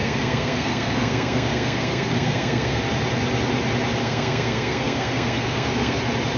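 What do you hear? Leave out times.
Large band sawmill running: a steady, even machinery drone from the bandsaw and its drive.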